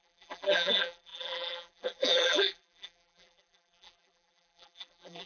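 A woman laughing in three short bursts over about two seconds, the last and loudest breaking into a cough-like sound.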